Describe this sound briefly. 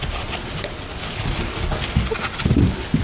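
Pug puppies scrambling about on a fleece blanket and a puppy pad: scattered light paw taps, scuffs and soft rustles, with a couple of louder thumps.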